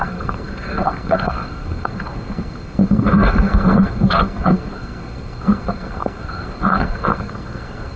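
Shallow river water sloshing and splashing irregularly as a person wades through it, the water lapping close to the microphone. A run of louder splashes comes about three to five seconds in, and one more about seven seconds in.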